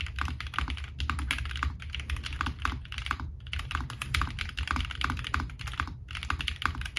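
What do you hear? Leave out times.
Typing on a QK80 custom mechanical keyboard with a hard-mounted aluminium plate, no foam, lubed Blue Bonnet switches and GMK Space Cadet keycaps: a fast, steady clatter of keystrokes broken by a few brief pauses.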